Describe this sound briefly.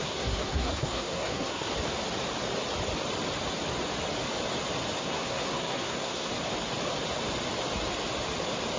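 Gyojataki Falls: water rushing over volcanic rock in a steady, even roar.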